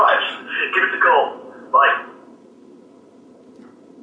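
A man's voice speaking briefly, thin and cut off at top and bottom like a voice over a telephone line. It stops a little over two seconds in.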